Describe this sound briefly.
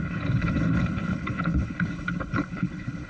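Water rushing along the hull of a Farr 280 sailboat under sail, with wind on the microphone.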